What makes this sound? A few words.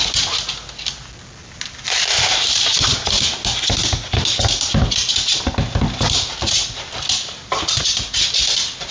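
dog claws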